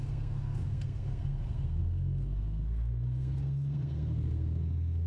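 Diesel railcar engine running, heard from inside the passenger cabin: a low drone that shifts in pitch a few times.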